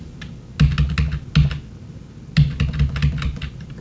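Keys being typed on a computer keyboard in two short runs of clicks, the first about a second in and the second about a second later.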